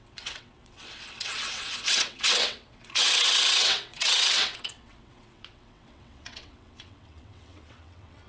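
DeWalt 20V cordless impact tool run in several short bursts, then a longer one of about a second near the middle and one more short one, driving the nut of the 49mm underdrive pulley on the alternator shaft. A few light clicks come before the bursts.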